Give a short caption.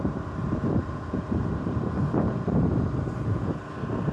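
An engine running steadily at an even pitch.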